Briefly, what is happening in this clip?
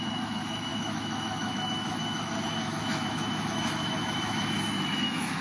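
SM42 diesel-electric shunting locomotive passing close by with a train of tank wagons.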